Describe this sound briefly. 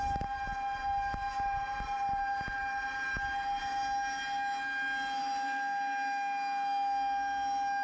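Federal Signal 2001-130 rotating outdoor warning siren sounding its steady Alert tone, one held pitch with overtones.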